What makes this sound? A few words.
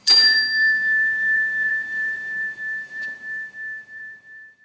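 chime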